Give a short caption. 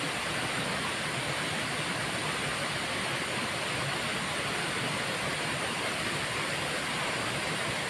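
Waterfall in full flow: a steady, loud rush of falling water.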